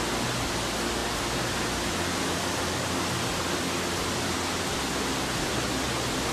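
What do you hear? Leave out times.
Steady rush of a white-water river and waterfall, running evenly without a break.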